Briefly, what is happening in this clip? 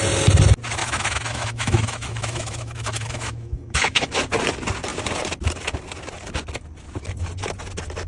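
A run of floor-repair work noises: a steel chisel knocking and scraping at old parquet and adhesive, with scattered short scrapes and taps.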